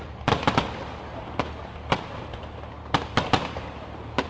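Aerial firework shells bursting overhead: about a dozen sharp bangs at uneven intervals, several coming in quick clusters of two or three.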